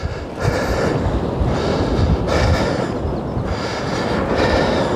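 A person walking: jacket and backpack rustling and footsteps close to the microphone, a swish about once a second, over low rumbling handling noise.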